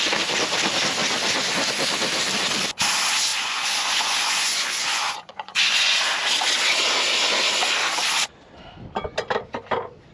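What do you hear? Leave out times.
Fluid being poured into the truck under the hood, from a quart bottle into a funnel and from a jug into a plastic reservoir.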